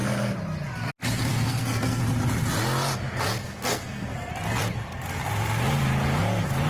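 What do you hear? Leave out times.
Monster truck engine revving hard, its pitch climbing and falling again and again as the truck runs at and jumps a dirt mound.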